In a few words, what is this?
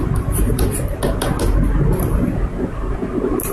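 stylus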